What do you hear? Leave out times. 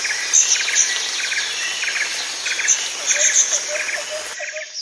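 Birds chirping in quick repeated calls over a steady hiss, as in a tropical-forest ambience recording.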